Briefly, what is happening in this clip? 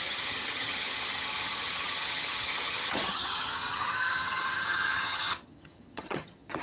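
Dremel rotary tool with a small sanding barrel running at high speed as it is pressed down through EVA foam to bore a hole. Its whine dips in pitch and recovers.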